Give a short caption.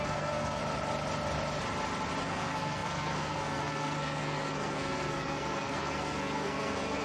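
Pump motor of a hydraulic valve pressure-test bench running steadily as it pressurises a clamped ductile iron gate valve for leak testing.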